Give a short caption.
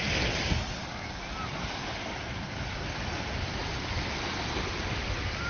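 Surf breaking and washing up on a sandy beach, the wash swelling and falling back several times, with wind rumbling on the microphone.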